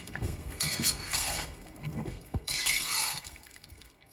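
Metal spatula stirring vegetable Manchurian balls and thick gravy in a metal wok: three short bouts of scraping against the pan, the first opening with a sharp clank.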